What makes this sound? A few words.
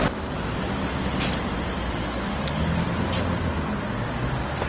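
traffic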